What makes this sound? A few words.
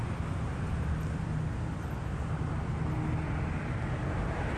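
traffic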